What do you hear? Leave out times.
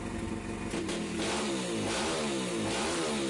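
Stomp 140cc pit bike's air-cooled single-cylinder four-stroke engine idling.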